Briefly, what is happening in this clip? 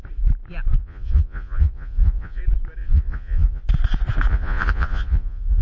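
Walking sounds from a body-worn camera.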